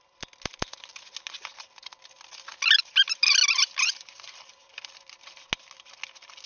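A knobby rubber bicycle tire's bead rubbing and squeaking against the metal rim as it is worked off by gloved hands, with scattered small clicks and a louder squeaky stretch about halfway through.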